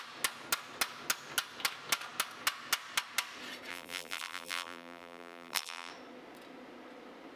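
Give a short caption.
Body hammer tapping the sheet-steel panel of a 1935–36 Ford dash.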